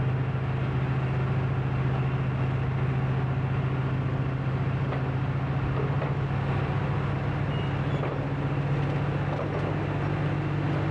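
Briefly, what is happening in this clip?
Class 55 Deltic diesel locomotive's twin Napier Deltic two-stroke engines running under power as it hauls its coaches away, a loud steady low drone over the rumble of the train on the track.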